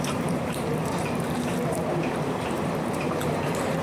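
Soft, wet eating sounds of a meal eaten by hand: scattered small clicks and smacks from fingers squishing and gathering rice and from chewing, over a steady background noise.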